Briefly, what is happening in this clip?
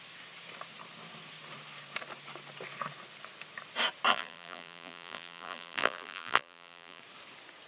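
A steady, high-pitched chorus of insects such as crickets, with a few rustles and sharp clicks from a hand-held camera being handled against camouflage clothing.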